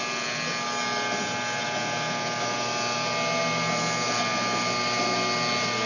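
Andis BGRC corded hair clipper running with a steady electric buzz as its blade cuts short hair along the side of the head.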